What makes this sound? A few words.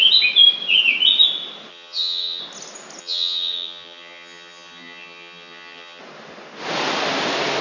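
river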